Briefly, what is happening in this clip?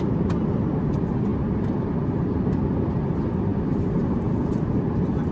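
Steady low roar of an airliner cabin in flight, the engines and rushing air running without change.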